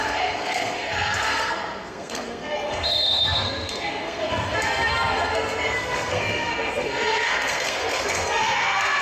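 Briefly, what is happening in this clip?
Players and spectators calling out and cheering in an echoing gymnasium during a volleyball match, with scattered thumps of the ball being hit.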